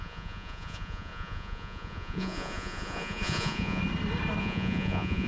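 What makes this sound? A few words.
car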